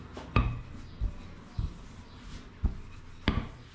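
Wooden rolling pin rolling out pizza dough on a tabletop, knocking against the table in about five irregular thumps; the loudest come about half a second in and near the end.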